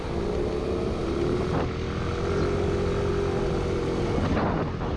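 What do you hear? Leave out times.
Motorcycle engine running while being ridden, its pitch rising and falling again and again as the throttle opens and eases.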